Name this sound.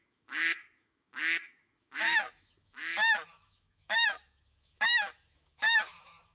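duck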